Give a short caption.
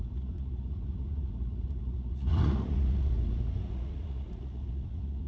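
Pickup truck engine idling with a steady low rumble.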